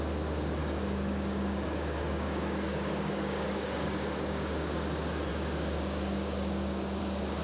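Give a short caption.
Empty passenger coaches rolling slowly along the platform behind a diesel shunter, with a steady low hum under the rumble of the train.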